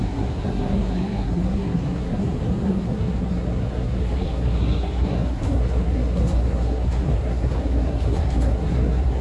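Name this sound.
subway train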